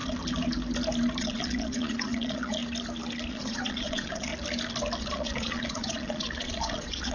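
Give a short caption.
Aquarium water trickling and splashing steadily, full of tiny drips and bubbles.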